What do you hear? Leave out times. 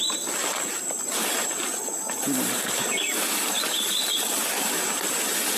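Leaves and stems rustling and crackling irregularly as someone pushes through dense undergrowth, over a steady high-pitched insect drone.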